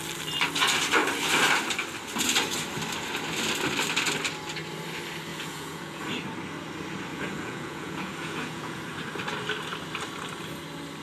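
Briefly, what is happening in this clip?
Doosan crawler excavator's diesel engine running steadily under load while its bucket scrapes and crunches through sand and gravel in three loud stretches.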